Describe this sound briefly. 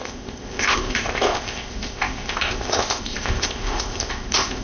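Pink slime made with glue and body lotion being squished, kneaded and stretched by hand, giving irregular sticky crackles and wet clicks, a few louder pops among them.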